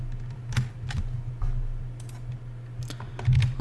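Scattered keystrokes on a computer keyboard, separate clicks a fraction of a second apart, over a steady low hum.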